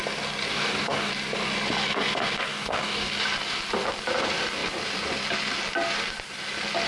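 Sliced onion, celery and pepper strips sizzling gently in a little oil in a shallow cast iron casserole, with a wooden spatula scraping and knocking against the pan as they are stirred; the sharpest knocks come between about one and three seconds in.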